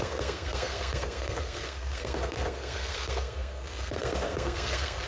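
Aerial fireworks going off in quick succession: a running string of sharp bangs and pops, with dense clusters of crackling about four seconds in and again near the end, over a steady low rumble.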